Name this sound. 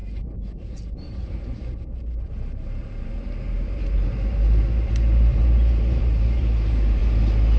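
vehicle engine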